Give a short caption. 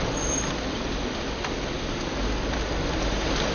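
Off-road SUV driving slowly on a rough gravel track, heard from inside the cab: a steady engine and tyre rumble with gravel crunching and a few small ticks from stones.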